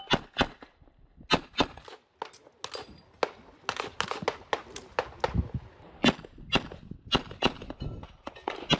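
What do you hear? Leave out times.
Handgun fired in fast strings of shots, several hits answered by the short metallic ring of steel targets. The shots come in quick bursts with brief pauses between positions.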